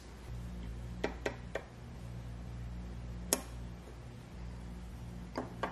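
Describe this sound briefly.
Thin steel saw-blade blank and nickel silver handle plate handled on a wooden workbench.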